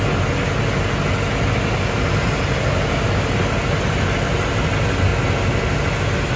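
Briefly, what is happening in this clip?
Steady road and engine noise from inside a moving vehicle on a rain-soaked highway.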